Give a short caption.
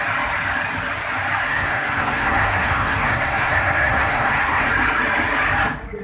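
Gallon water-jug washing machine running its wash cycle.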